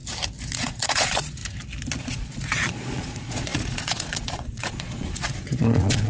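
Aluminium foil being unwrapped by hand, crinkling and crackling in a string of irregular rustles as the wrapping is peeled open.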